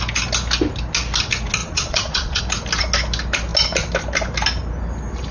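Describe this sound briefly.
Eggs being beaten with a metal fork in a ceramic bowl.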